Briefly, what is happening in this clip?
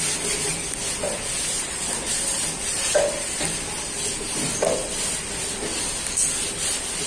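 A whiteboard being wiped clean by hand: faint, quick, repeated rubbing strokes across the board surface, with a few light knocks along the way.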